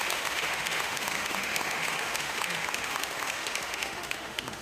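An audience applauding, a dense patter of many hands clapping that begins to fade near the end.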